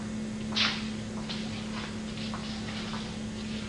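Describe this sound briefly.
Steady low electrical hum on an old video recording, with scattered light ticks and taps.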